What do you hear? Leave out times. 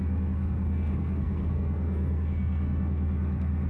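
LS V8 engine of an LS-swapped Chevrolet S10 pickup, heard from inside the cab while the truck drives along a road, with a steady low drone.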